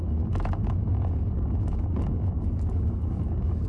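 Steady low rumble of a car's cabin, loud throughout, with a few short, sharp clicking or rustling noises, the clearest about half a second in and a little after two seconds in.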